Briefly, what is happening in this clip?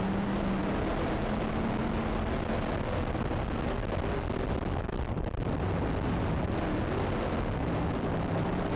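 IMCA dirt modified race car's V8 engine running hard, heard from inside the car.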